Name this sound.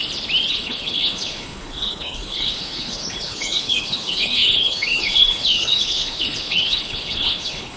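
birds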